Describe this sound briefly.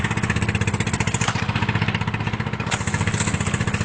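Small fishing boat's engine running steadily with a rapid, even putter.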